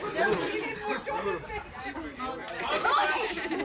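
Chatter of several people talking and calling out over one another.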